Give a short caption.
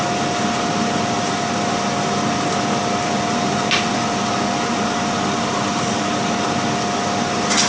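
A steady motor hum with one constant whine, with scattered sharp clicks and clinks of metal tongs and cooked king prawns being set down on a ceramic plate.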